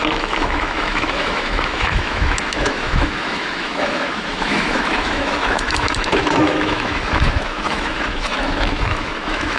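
Scott RC900 mountain bike rolling over a loose gravel forest road: tyres crunching on the gravel with rattling and clicks from the bike, picked up through the handlebar-mounted camera. The rattling is busiest about five and a half to six and a half seconds in.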